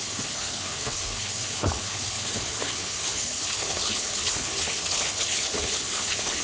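Footsteps on a wooden boardwalk, faint ticks with one louder knock about one and a half seconds in, over a steady hiss of falling water from a waterfall.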